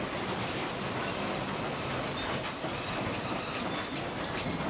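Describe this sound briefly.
Motor stator production line machinery running: a loud, steady mechanical din made up of many fine clicks and rattles.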